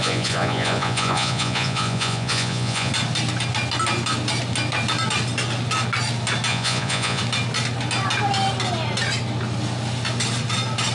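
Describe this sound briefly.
Metal spatula clicking and scraping quickly against a hibachi griddle as rice and vegetables sizzle on the hot steel, over a steady low hum.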